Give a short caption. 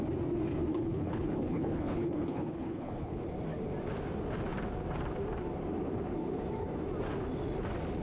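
Steel wheels of a rail bike rolling along the track through a tunnel.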